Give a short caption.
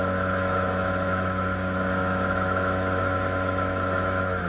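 Model aircraft engine running steadily at high speed.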